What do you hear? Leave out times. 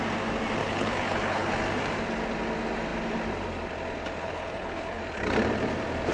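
Yanmar AW82GV rice combine harvester running steadily, engine and machinery together.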